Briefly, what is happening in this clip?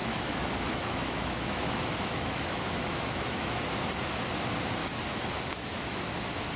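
Steady, even hiss of heavy rain mixed with traffic noise from a nearby elevated highway.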